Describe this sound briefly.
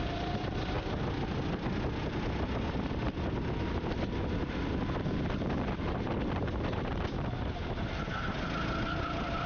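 Onboard sound of a 390 cc go-kart engine running hard, its pitch rising and falling through the corners and straights.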